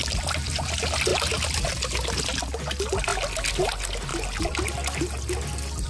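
Water poured from a plastic bottle into a metal wok of coconut milk and spices, splashing and trickling, with the bottle gurgling in short rising glugs as air bubbles back in.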